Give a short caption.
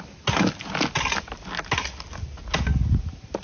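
Loose gravel stones clinking and rattling against each other as gloved hands scoop and sift them in a plastic container.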